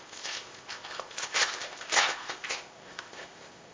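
A foil Upper Deck hockey-card pack being torn open and its wrapper crinkled, with cards sliding against each other as they are handled. It comes as a run of short crackly rustles and small clicks, loudest about halfway through.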